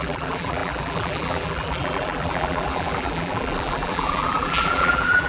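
Street background noise with a steady low traffic rumble. A siren starts about two-thirds of the way through, its wail rising in pitch.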